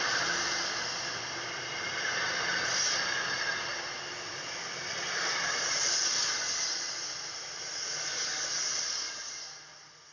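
MBTA commuter rail bilevel passenger coaches rolling past on the rails: a steady rushing clatter of wheels and track with a high hiss that swells and eases, and a brief sharp screech or clank about three seconds in. The noise fades away near the end.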